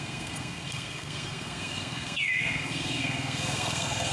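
Steady low rumble of an idling engine that grows a little louder about halfway through, with one short high chirp falling in pitch at the same point.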